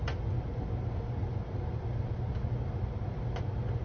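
Welder running with a steady low hum, broken by a few sharp clicks.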